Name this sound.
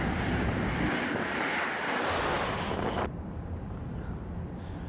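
train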